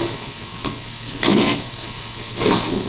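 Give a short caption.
Box cutter slicing through the packing tape of a cardboard box.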